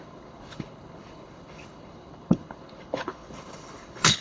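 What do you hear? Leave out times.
Dry wood being chopped and split into kindling: sharp, irregular cracks and knocks, some in quick clusters, with splintering.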